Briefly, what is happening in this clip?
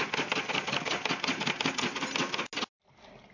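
Wooden sticks clattering as they are sorted by hand.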